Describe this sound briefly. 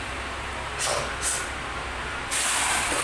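A fork and spoon clink against a small metal saucepan a few times.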